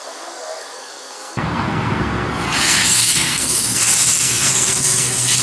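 Front-yard lawn sprinklers switching on about one and a half seconds in, then a steady hiss of spraying water.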